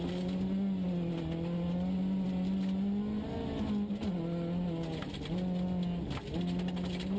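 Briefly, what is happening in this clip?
Volvo 242 Group H rally car's engine heard from inside the cabin, held at high revs, its pitch repeatedly dipping and climbing again as the driver lifts off and changes gear. Steady gravel and road noise from the car on a loose surface runs underneath.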